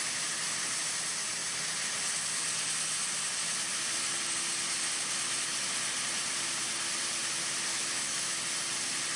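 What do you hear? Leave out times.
John Deere 8270R tractor running steadily at the grain cart auger while shelled corn pours into a Richiger grain bagger's hopper, making a constant rushing hiss over the engine hum.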